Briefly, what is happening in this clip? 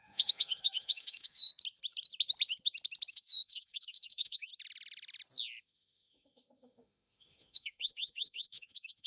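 European goldfinch singing: about six phrases of rapid, rattling trilled twitter.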